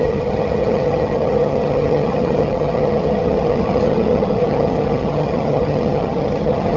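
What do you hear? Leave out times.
Tokyu 5050 series subway train running at steady speed through a tunnel, heard from inside the car. A constant rumble of wheels and running gear carries a steady whine that holds its pitch throughout.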